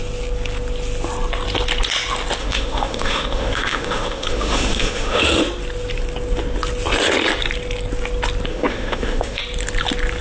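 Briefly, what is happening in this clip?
Close-miked crackling, snapping and tearing of a large brine-marinated prawn's shell being peeled apart by hand.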